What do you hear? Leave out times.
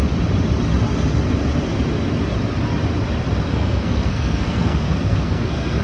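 Automatic tunnel car wash heard from inside the car.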